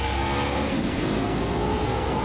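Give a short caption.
Sport motorcycle engine heard from the rider's seat at track speed.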